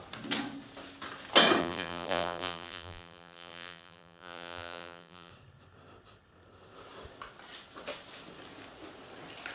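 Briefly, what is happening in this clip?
Metal clanking and scraping at a floor hatch with a metal grating as someone climbs down into an underground cistern.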